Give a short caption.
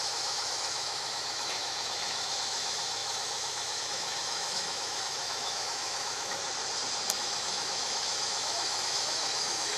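GWR 57xx class pannier tank steam locomotive hissing steam as it creeps slowly along.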